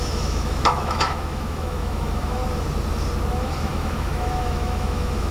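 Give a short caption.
Volvo EC210DL excavator's diesel engine running steadily under load, with a steady whine over the engine and a few short, sharp knocks spread through as it digs and dumps dirt into a dump truck.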